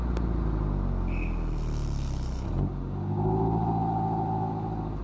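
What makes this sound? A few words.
car exhaust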